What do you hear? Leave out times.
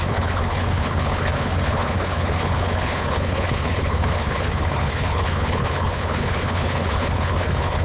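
Caterpillar 966C wheel loader's 3306 six-cylinder diesel engine idling steadily, heard up close at the engine compartment as an even, deep hum.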